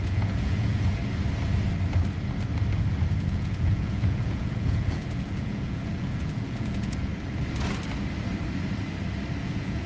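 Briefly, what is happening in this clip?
Inside the cabin of a Boeing 787-8 on its takeoff roll.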